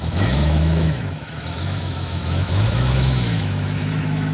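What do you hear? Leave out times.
Jeep Cherokee XJ engine pulling at low speed on big mud tyres.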